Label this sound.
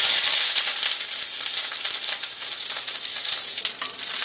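frying pan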